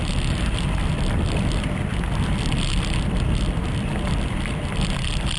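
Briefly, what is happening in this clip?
Mountain bike ridden over a dirt and gravel singletrack, heard through a bike-mounted action camera: a steady low rumble of vibration and wind on the microphone, with frequent clicks and rattles as the tyre and frame go over gravel and bumps.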